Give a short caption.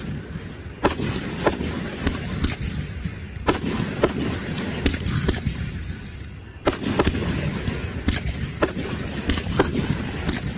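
Aerial fireworks display.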